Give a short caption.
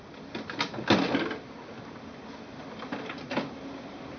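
The plastic front cartridge access door of an HP OfficeJet Pro 9015 printer being pulled open.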